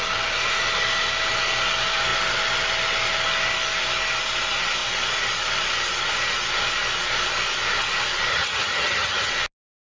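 Angle grinder with an abrasive disc running and grinding the surface of a cattle horn: a steady motor whine under an even grinding hiss. It cuts off suddenly near the end.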